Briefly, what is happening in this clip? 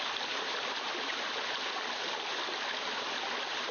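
Shallow rocky stream running steadily over stones, an even rush of water.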